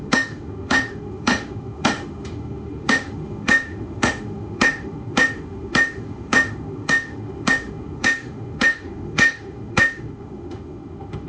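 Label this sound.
hammer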